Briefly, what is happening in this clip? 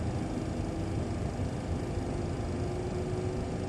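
Boeing 737 Classic simulator's engine sound.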